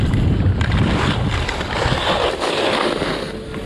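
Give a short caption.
Skis hissing and scraping over packed snow, with wind buffeting the microphone while the skier runs at speed.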